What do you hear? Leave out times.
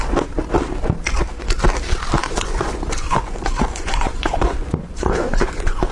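A person chewing soft, crumbly frozen purple ice close to the microphone: a dense run of small crunching crackles.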